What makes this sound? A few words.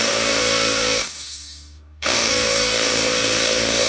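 tire inflator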